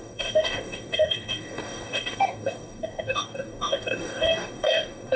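XP Deus II metal detector beeping in its square audio mode as its coil sweeps over an iron buckle: softer, broken tones at first, then from about four and a half seconds in loud short beeps about two a second, all on one pitch, its response to the iron target.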